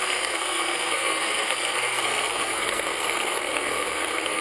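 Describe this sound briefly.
Onboard sound of an HPI Mini Trophy RC truck running a Velineon VXL-3s brushless system at speed. A steady loud rush of tyre and drivetrain noise on rough pavement, with the motor's whine gliding up and down with the throttle.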